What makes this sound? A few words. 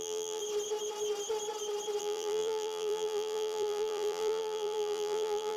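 lathe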